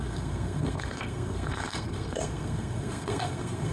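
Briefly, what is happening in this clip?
A person drinking from an energy drink can, with close mouth and swallowing sounds and a few short clicks and knocks.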